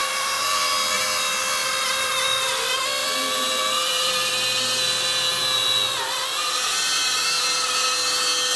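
Handheld Roto Zip drywall cutout tool (spiral saw) running at high speed, its bit cutting through a drywall sheet: a steady high whine with a brief dip in pitch about six seconds in.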